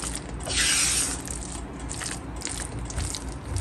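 Silicone spatula stirring and scraping a thick chicken filling around a nonstick frying pan: a run of quick, uneven scrapes and clicks, with one louder, longer swish about half a second in.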